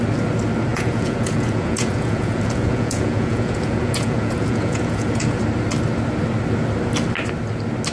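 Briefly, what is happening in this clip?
Wet squishing and smacking of chicken wings in a thick sauce being eaten by hand.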